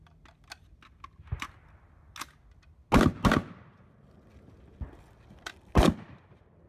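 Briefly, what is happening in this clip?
Gunshots on a shooting range, each with a short echo.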